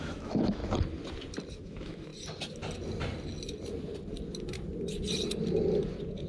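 Two sharp metal knocks about half a second in, then light clinking and scraping as a long steel engine-mount bolt is handled.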